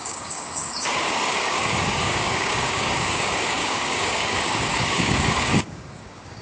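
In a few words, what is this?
running water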